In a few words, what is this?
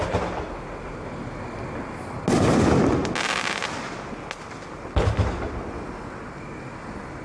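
fireworks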